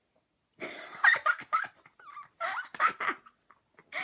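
Children laughing and squealing in loud, broken bursts, starting about a second in.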